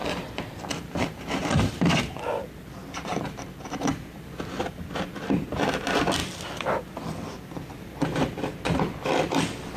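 Irregular short scrapes and clicks of a hand tool working wood on a canoe hull, with a few louder knocks: about one and a half seconds in and near the end.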